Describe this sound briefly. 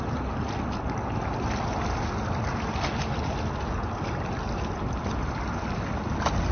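Gentle sea water lapping against concrete wave-breaker blocks.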